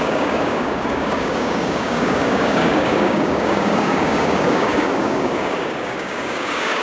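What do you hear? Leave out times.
Crude-oil tank cars of a freight unit train rolling past with steady wheel-on-rail noise and a few clicks.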